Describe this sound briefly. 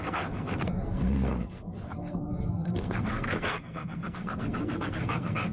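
Puppy panting rapidly and faintly.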